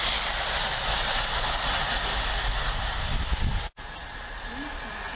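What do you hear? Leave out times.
Class 43 HST diesel power cars and coaches passing through stations at speed: a loud, steady rush of engine and wheel noise.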